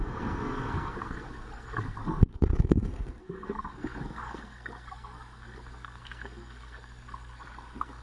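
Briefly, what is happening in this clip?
Underwater sound muffled through a GoPro's waterproof housing: a steady low hum.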